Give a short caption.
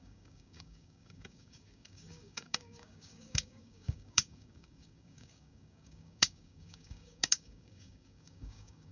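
Plastic back cover of a Samsung Galaxy A10 being pressed onto the phone by hand: about ten sharp, irregular clicks as its clips snap into place along the edges.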